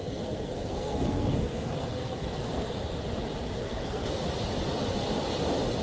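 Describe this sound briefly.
Wind buffeting the microphone over the wash of surf, a steady low rumble that swells in gusts.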